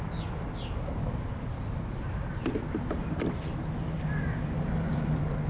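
Birds calling now and then over a low steady outdoor rumble, with four sharp clicks about two and a half to three and a half seconds in, the last and loudest just before four seconds.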